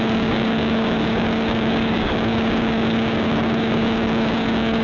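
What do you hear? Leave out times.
Electric motor and propeller of an FPV model plane running at steady cruise throttle, a steady hum over a loud hiss.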